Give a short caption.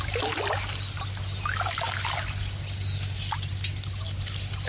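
Shallow floodwater splashing and dripping as a mesh fish trap is handled and lifted out of the water.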